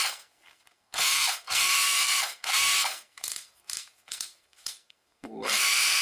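DeWalt 18V cordless hammer drill/driver, running on a rebuilt 18650 lithium-ion pack, run in four short trigger bursts, its motor whining up to speed and winding down each time. Between the second-to-last and last bursts comes a run of sharp clicks as the collar behind the chuck is turned through its detents.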